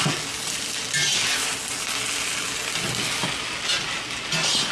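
Shrimp and cold cooked rice sizzling in oil in a hot cast iron wok, stirred and scraped along the bottom with a wooden spatula in repeated strokes, with a sharp knock at the very start.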